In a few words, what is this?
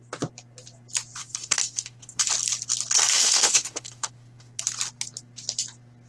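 card wrapper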